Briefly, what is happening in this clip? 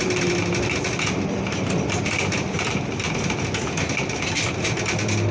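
Trolleybus ride heard from inside the cabin: the electric traction drive whines, its pitch gliding up and down as the bus speeds up and slows, over steady road and tyre noise.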